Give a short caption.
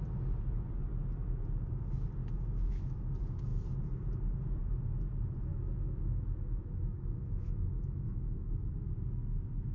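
Steady low road and tyre rumble heard inside the cabin of a Volvo C40 Recharge Twin electric car on the move. There is no combustion engine note, only the even rumble of the car rolling along.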